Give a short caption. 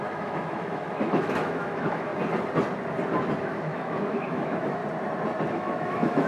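Interior running sound of a JR Kyushu KiHa 200-series diesel railcar, heard from a seat directly above its underfloor engine with the windows closed.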